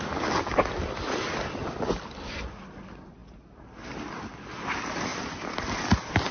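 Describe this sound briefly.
Footsteps through dense low shrubs and young spruce: continual rustling and swishing of brush against legs and clothing, with wind on the microphone.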